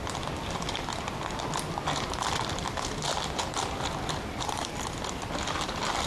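A thin plastic bag crinkling as a camera neck strap is worked out of it by hand, in faint irregular bursts of crackles.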